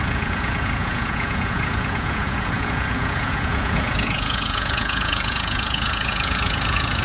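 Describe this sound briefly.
Massey Ferguson diesel tractor engine running steadily, driving a paddy thresher through its power take-off, with the thresher's rushing clatter of straw and grain over the engine.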